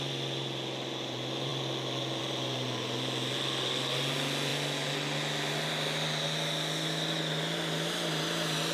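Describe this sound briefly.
Turbocharged diesel engine of an International Harvester pulling tractor at full throttle under load, dragging the weight-transfer sled.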